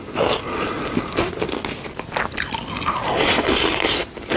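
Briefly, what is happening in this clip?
A person biting and chewing crunchy food close to the microphone: a run of irregular crunches and wet clicks.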